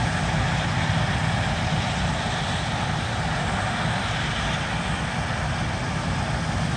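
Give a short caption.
Steam shovel working hard: a steady rush of steam exhaust over a low rumble, the strong draft throwing sparks out of its stack.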